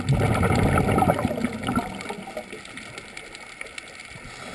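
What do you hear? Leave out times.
Scuba regulator exhaust bubbles from the diver's own breathing, heard underwater.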